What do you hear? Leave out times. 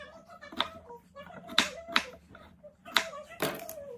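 Kitchen knife cutting a peeled russet potato on a cutting board.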